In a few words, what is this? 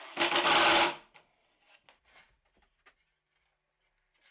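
cordless drill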